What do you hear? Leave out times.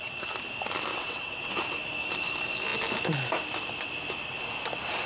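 Fork clicking against a plate and quiet chewing of food, over a steady high insect trill.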